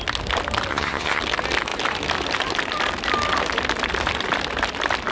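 A large outdoor crowd applauding, a dense patter of many hands clapping that eases off near the end.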